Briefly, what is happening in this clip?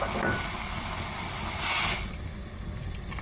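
Kitchen sounds of masala chai being made in a steel saucepan on a gas stove: scattered clinks and knocks of utensils and a pour of milk.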